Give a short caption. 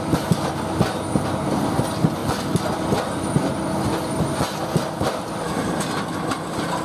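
Heavy diesel road-building machinery running over a crushed-stone base: steady engine noise with the crunch and clatter of loose stone.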